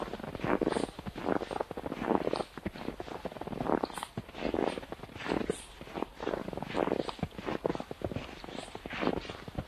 Walking in snow x
Walking in snow. Germany / Kiel / Winter 2022
field-recording, foot, footsteps, snow, walk, walking, winter